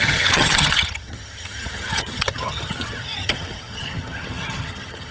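Surf rushing around a rowing surfboat as it meets a wave, with a loud splash about half a second in, then quieter sloshing water and a few sharp knocks of the oars.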